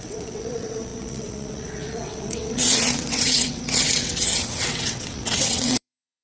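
Small pebbles of gem-bearing gravel scraping and crunching as a finger rakes through them, in several short scratchy bursts from about two and a half seconds in, over a faint steady hum. The sound cuts off abruptly about five and a half seconds in.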